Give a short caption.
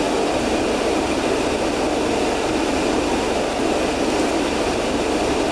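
Steady cabin noise of a car idling and creeping forward in a queue: a low engine rumble under a broad hum.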